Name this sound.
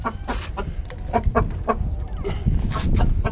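chicken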